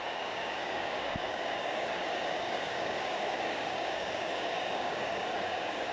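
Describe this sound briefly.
Indoor surf-simulator wave machine: a thick sheet of pumped water rushing up and over the padded ramp, a loud, steady roar of water.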